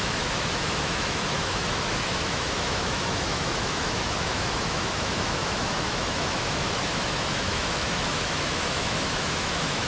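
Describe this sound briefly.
Crum Creek Falls running high after heavy rain: a steady, full rush of water pouring over the falls.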